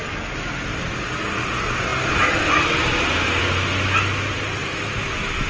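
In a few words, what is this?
street traffic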